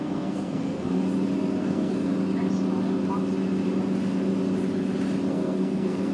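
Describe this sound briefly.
Inside a 2009 Orion VII NG Hybrid transit bus under way: its diesel-electric hybrid drivetrain runs with a steady drone, along with road and cabin noise.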